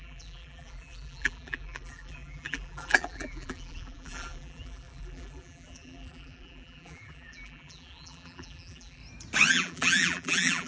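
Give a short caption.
Clinks and knocks of a glass chopper bowl and its motor lid being handled, with faint bird chirps.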